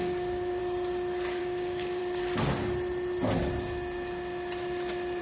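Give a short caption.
ECO 800A copper extractor running with a steady hum and whine, broken several times at uneven intervals by short sharp metallic clanks as it works on a scrap electric-motor stator to strip out the copper winding.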